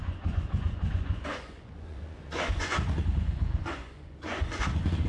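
Royal Enfield Himalayan motorcycle's single-cylinder engine running with a fast low pulse, revved up three times and dropping back to a quieter idle twice in between.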